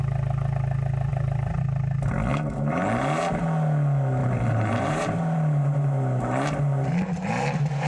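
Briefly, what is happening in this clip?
Fiat 124 Spider Abarth's 1.4-litre turbocharged four-cylinder through its Record Monza exhaust.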